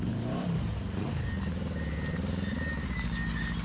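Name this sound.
motorcycle engine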